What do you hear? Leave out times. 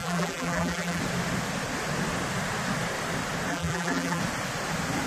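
Pailón del Diablo waterfall: a large volume of water plunging into a misty gorge, a steady, loud rush of falling water.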